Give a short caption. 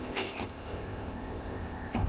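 Automated side-loader garbage truck: its engine runs up under load with repeated rising whines as the arm works.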